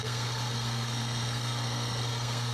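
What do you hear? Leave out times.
Seagate Barracuda 7200.10 hard drive spinning at 7200 rpm, a steady low hum with hiss and no clicks or grinding.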